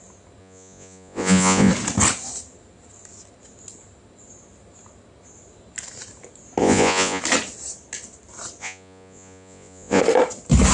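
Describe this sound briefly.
Cardboard box and plastic-wrapped product packs being handled and pulled out, crinkling and rustling in several bursts with silent gaps between.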